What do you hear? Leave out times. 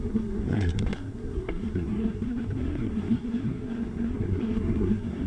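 Steady low rumble of a mountain bike's tyres on asphalt and wind past a camera mounted on the bike.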